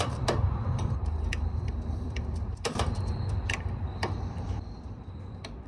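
Plastic wire-harness plugs in a microwave clicking and scraping at irregular intervals as fingers wiggle them loose, over a loud low rumble that eases a little near the end.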